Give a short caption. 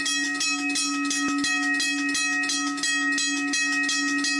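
US&S teardrop railroad crossing bell ringing with rapid, even clapper strikes over a steady ringing tone.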